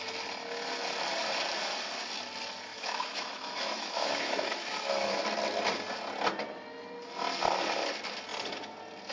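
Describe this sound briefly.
Excavator-mounted mulcher head shredding shrubs and brush: a loud, rough grinding full of crackling snaps as the wood is chewed up. It swells and eases off several times as the head is pushed in and lifted.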